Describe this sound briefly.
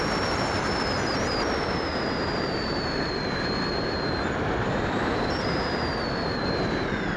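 Electric motor and pusher propeller of a radio-controlled model plane in flight, heard from a camera on the airframe.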